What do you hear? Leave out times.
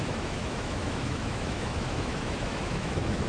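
Steady heavy rain.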